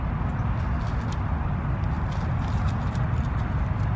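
Footfalls crunching on wood-chip mulch, with faint scattered clicks over a steady low rumble and hiss.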